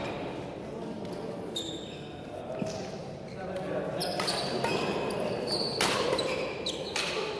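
Echoing chatter of voices in a large sports hall, with short high squeaks of sports shoes on the wooden court floor and a few sharp knocks.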